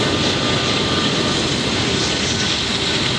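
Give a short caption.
Freight train passing close by, led by a BNSF GE Dash 9 diesel-electric locomotive.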